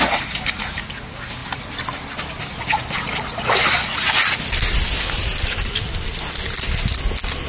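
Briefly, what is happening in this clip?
A wet cast net hauled out of the water.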